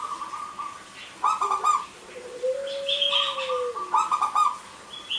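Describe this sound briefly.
Zebra doves (perkutut) cooing: repeated phrases of quick clipped coos.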